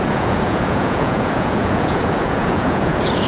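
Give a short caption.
Rushing water of a clear, rocky mountain trout stream running over riffles and boulders, a steady rush.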